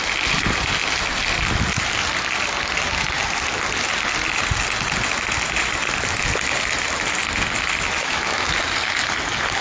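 Steady rain falling on wet asphalt and puddles: a constant faint hiss dotted with many small drop ticks.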